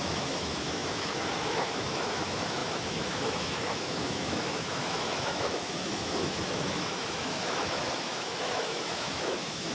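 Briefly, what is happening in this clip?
Pressure washer jet hissing steadily as it sprays a car wheel and tyre, rinsing off cleaner foam.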